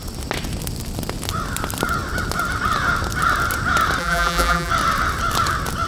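Crows cawing in the background, a run of harsh overlapping calls from about a second in. There is a sharp click under half a second in.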